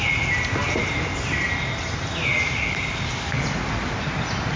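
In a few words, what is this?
outdoor ambience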